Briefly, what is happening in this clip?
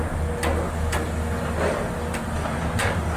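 Diesel engines of PC200-class hydraulic excavators running steadily at work.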